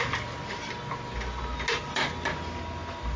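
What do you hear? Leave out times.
Glass and plastic perfume bottles being picked up and set down on a tray: scattered light clicks and taps, about a dozen.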